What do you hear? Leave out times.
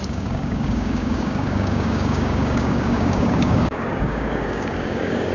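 Motor vehicle engines running and revving, their pitch rising and falling.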